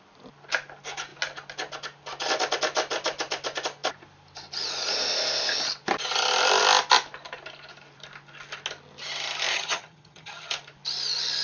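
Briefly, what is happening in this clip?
Milwaukee cordless impact driver driving screws through a gas spring's mounting bracket into plywood.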